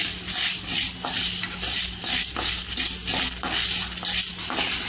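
Flat metal spatula scraping a kadai and stirring urad dal, dried red chillies and cumin seeds as they roast, in quick irregular strokes a few times a second.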